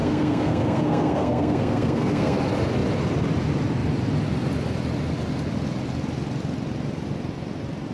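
A motor vehicle passing by: a steady engine-and-road noise that swells to its loudest about one and a half seconds in, then slowly fades away.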